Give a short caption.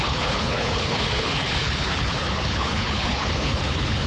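Boeing C-17 Globemaster III's four turbofan jet engines running steadily and loudly as the transport taxis on the ramp.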